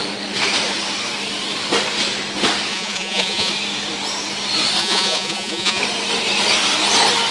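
Radio-controlled 4WD short-course trucks racing on a dirt track: electric motors whining and tyres hissing over the dirt, swelling as the trucks pass, with several sharp knocks from landings and hits.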